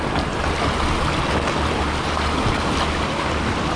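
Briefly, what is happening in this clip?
Motorboat engine running steadily under a wash of water and wind noise.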